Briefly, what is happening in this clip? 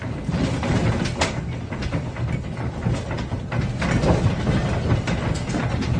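A building shaking in a strong earthquake.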